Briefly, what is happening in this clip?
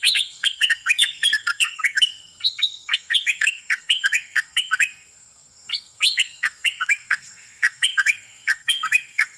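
Stripe-throated bulbul singing.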